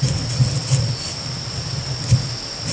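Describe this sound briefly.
Nine-banded armadillo rooting and brushing against the trail camera, its shell rubbing and bumping the housing.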